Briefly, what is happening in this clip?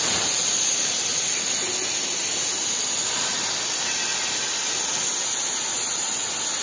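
CNC gantry cutting torch hissing steadily as it cuts through mild steel plate, with faint thin tones coming and going over the hiss.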